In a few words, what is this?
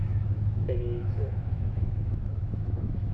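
car engine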